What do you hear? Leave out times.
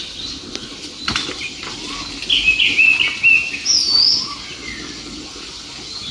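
Birds calling.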